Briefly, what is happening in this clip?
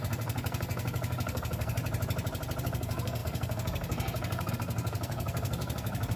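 Engine-driven hookah diving compressor running steadily at a constant speed, pumping air down the divers' hoses.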